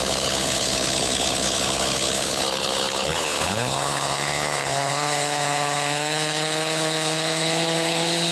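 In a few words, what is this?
chainsaw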